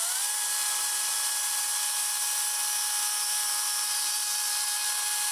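Makita DUC400 brushless cordless chainsaw (two 18 V batteries, 36 V) running at full speed. Its pitch climbs just after the start, then holds steady while it cuts through a 4x4 wooden post under load, drawing about 18 amps.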